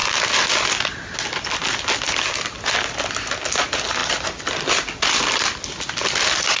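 Plastic parcel packaging crinkling and rustling in irregular bursts as a small mail bag is handled and opened.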